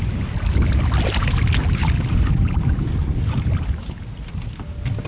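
Wind buffeting the microphone, with scattered light splashes and knocks as a hooked estuary perch is brought to the side of the boat and landed by hand. A sharper splash comes near the end.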